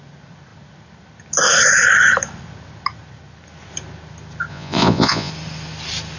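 A quick run of sharp computer clicks a little after four and a half seconds in, with a few fainter ticks. A short hissy burst comes about one and a half seconds in.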